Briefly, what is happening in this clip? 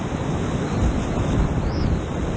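Loud, steady rush of whitewater rapids around a kayak, heard from a camera riding close to the water, with wind buffeting the microphone.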